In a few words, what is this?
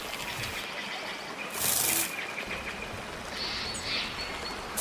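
nature ambience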